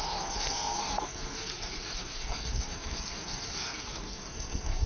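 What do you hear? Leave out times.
Steady, high-pitched drone of insects, with a few soft clicks.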